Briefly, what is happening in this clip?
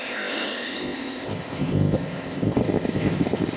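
ParkZone Visionaire RC plane's electric motor and propeller whining overhead, the pitch gliding up and down with throttle changes.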